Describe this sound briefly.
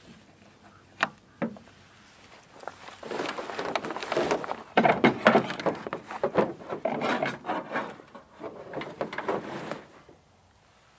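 Gear being handled on a pickup truck's load bed: two sharp knocks.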